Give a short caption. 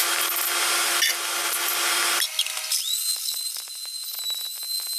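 Bateerun tabletop blender running with a laptop CPU inside, the hard piece clattering against the jar with sharp clacks. The whole chip is not breaking up; it needs cutting into pieces first.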